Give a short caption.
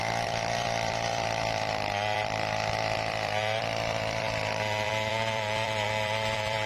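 Large two-stroke Stihl chainsaw running under load, cutting into a hardwood tree trunk, its pitch wavering as the chain works through the wood.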